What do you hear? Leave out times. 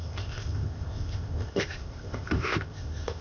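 Pressed baking soda chunks crushed and crumbled between the fingers into loose baking soda powder: soft crunching and crackling, with irregular sharp snaps, over a faint steady low hum.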